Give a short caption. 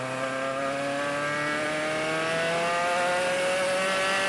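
Spec Racer Ford's four-cylinder engine heard from the cockpit, working hard through a lap.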